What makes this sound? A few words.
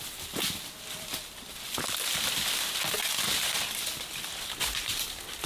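footsteps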